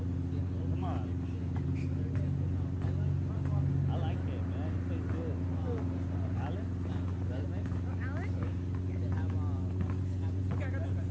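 Distant shouts and calls from players on an outdoor court, scattered throughout, over a steady low mechanical hum.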